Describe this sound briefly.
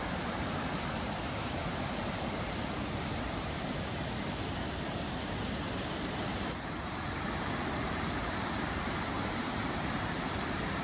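Waterfall on the Duck River: a steady, loud rush of water pouring over rock ledges.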